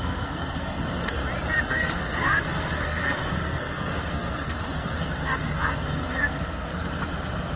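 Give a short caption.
A vehicle engine idling steadily at low speed.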